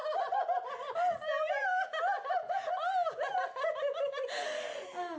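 Women giggling in high, wavering voices, a long run of tittering that turns into a breathy laugh near the end and trails off in a falling sigh.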